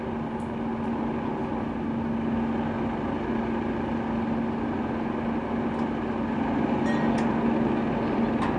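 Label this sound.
machinery hum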